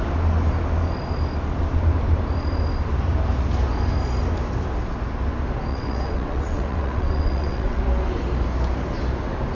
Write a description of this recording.
Gravação realizada por acadêmicos da FURB para um projeto realizado através do PIBID em uma manhã de reuniões na Escola Básica Júlia Lopes de Almeida